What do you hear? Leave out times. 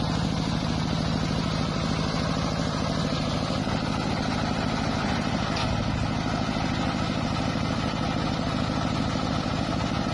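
Engine of a home-built circular sawmill running steadily at constant speed, a low, even hum with a fast pulse.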